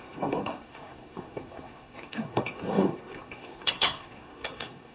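Fork clinking and scraping on a dinner plate, a few short sharp clicks with the brightest about four seconds in, with soft eating and food-handling sounds between.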